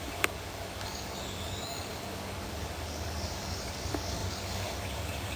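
Woodland ambience with a bird calling once about a second in, a short high whistled note that dips and then rises. A faint high buzz of insects follows in the middle, over a steady low hum, with a single click just under half a second in.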